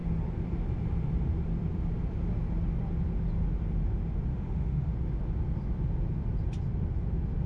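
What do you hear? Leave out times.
Steady low rumble of a Boeing 737-800 taxiing along the runway, heard in the cockpit: its CFM56 engines at idle and its wheels rolling.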